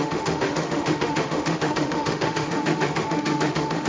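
Portable computerised embroidery machine stitching at speed: a rapid, even needle beat over a steady motor whine. It runs smoothly and fast on its newly replaced motor and power supply.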